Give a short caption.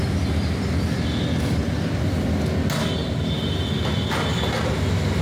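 Street traffic: a steady rumble of passing engines, with a few short sharp knocks or clicks.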